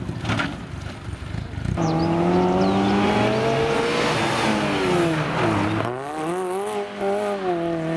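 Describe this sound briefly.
Fiat Seicento rally car's small four-cylinder engine worked hard through a tight stage: revs climb, drop at each shift or lift, and climb again several times, with tyre squeal through the turns.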